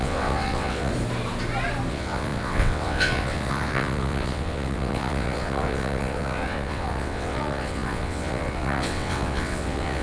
Lane, Mínshēng St, New Taipei City - Food Street
New Taipei City, Taiwan, 13 November, 17:41